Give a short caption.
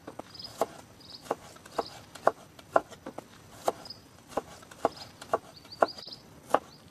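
Kitchen knife chopping on a wooden cutting board: irregular cuts through tempeh.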